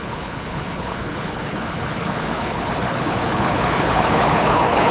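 Pair of EMD FP9u diesel locomotives approaching at low speed, their engine and wheel noise growing steadily louder.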